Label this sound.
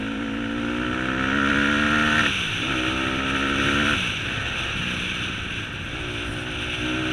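dirt bike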